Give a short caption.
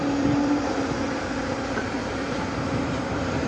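Diesel engines of a Hyundai 140 crawler excavator and a Tata tipper truck running steadily as the excavator loads the tipper, a continuous engine drone.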